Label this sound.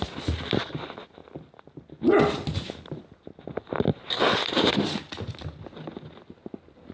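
dog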